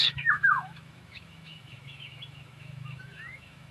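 Birds chirping faintly: a few short falling chirps just after the start and scattered faint tweets later, over a low steady hum.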